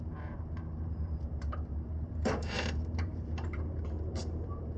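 Retractable ratcheting tie-down strap being released by hand: scattered small clicks and rattles of the ratchet mechanism, with a louder short burst about two and a half seconds in as the strap lets loose. A steady low hum sits underneath.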